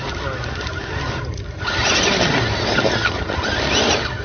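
Radio-controlled rock crawler running on its electric motor and drivetrain, a whine that rises and falls as the throttle changes. It gets much louder from about two seconds in and eases off near the end.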